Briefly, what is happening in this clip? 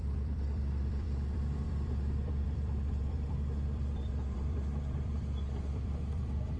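Heavy diesel earthmoving engine running steadily under load, a low, even drone.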